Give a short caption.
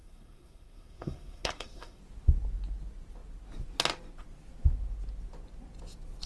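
Small plastic parts of a Makita DX01 dust extraction unit being handled and clicked together by hand: a few scattered plastic clicks and rattles.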